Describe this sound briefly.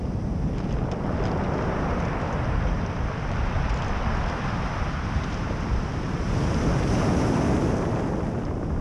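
Ocean surf breaking and washing up a steep pebble beach, with wind buffeting the microphone.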